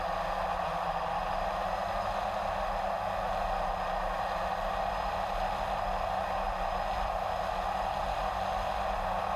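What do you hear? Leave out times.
Blade 350 QX3 quadcopter's four brushless motors and propellers running at a steady pitch, heard close up through the camera mounted on the drone as it flies.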